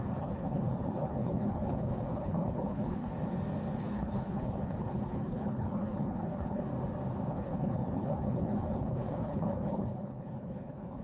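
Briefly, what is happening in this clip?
Audi Q3 SUV driving on an open road: a steady hum of engine and tyre noise.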